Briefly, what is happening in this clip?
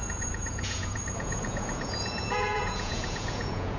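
Steady low rumble of a campervan driving along a road.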